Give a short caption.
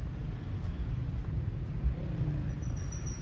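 Steady low rumble of street traffic.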